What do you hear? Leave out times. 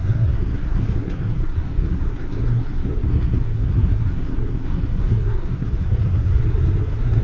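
Double-decker bus driving, heard from the upper deck: a steady low rumble of engine and road, with a whine that climbs slowly and drops back suddenly several times.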